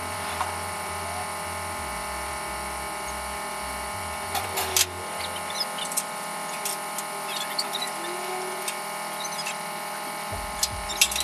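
A steady high whine runs throughout, with a few sharp metallic clicks and knocks from a dirt bike being handled and strapped down on a metal trailer, the loudest about four and a half seconds in. Faint bird chirps are heard now and then.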